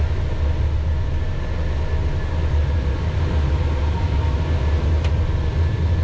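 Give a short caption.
Airbus A320 flight-deck noise in the initial climb just after lift-off: a loud, steady low rumble of airflow and engines, with a few faint steady tones above it.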